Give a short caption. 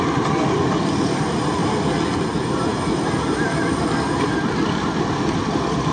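Steady, even rumble of a stuck off-road 4x4's engine running.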